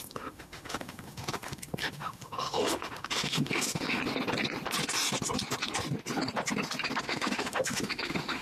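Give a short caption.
Close-miked chewing and mouth sounds of a person eating fried, noodle-wrapped bread, with many small irregular crackly clicks.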